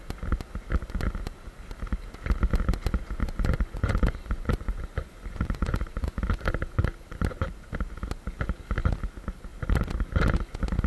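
Mountain bike rolling fast down a leaf-covered dirt trail: tyres rumbling over dirt and leaves, with the bike and camera mount knocking and rattling over bumps, heaviest near the end.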